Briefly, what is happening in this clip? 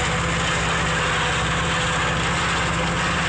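Yanmar YM1500 compact diesel tractor running steadily under load, driving its EF115 flail mulcher as the rotor shreds brush and undergrowth.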